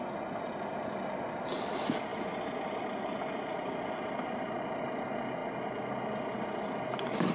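Steady hum of a car heard from inside the cabin. A short tap comes about two seconds in, and two sharp clicks or knocks come near the end, the first the loudest.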